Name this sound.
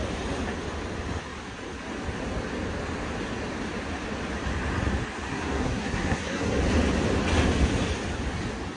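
ocean waves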